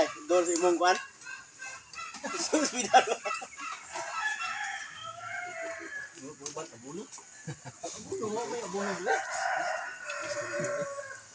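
A rooster crowing near the start, with chickens clucking.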